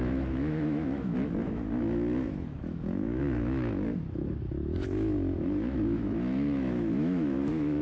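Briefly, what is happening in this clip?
KTM 350 XC-F's single-cylinder four-stroke engine revving up and down over and over as the dirt bike is raced hard along a rough trail, with a few sharp knocks and clatter from the bike over rocks and roots.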